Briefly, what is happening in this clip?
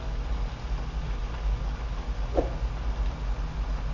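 Bok choy and mushrooms simmering in a wok, a steady low rumble and hiss with no stirring.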